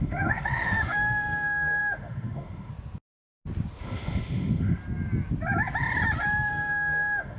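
A rooster crowing twice, about four seconds apart: each crow a short broken rise ending in a long held note. The sound cuts out briefly between the two crows, and a low rumble runs beneath.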